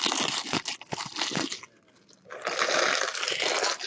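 Cardboard 2016 Bowman Chrome vending box being torn open by hand: sharp clicks and crackling tearing for about two seconds, a brief pause, then a longer run of crinkling and tearing.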